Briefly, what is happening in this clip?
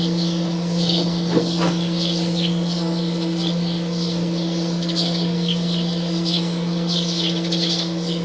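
Small birds chirping over and over, a constant high twittering, over a steady low electrical hum.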